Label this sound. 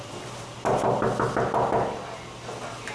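door knock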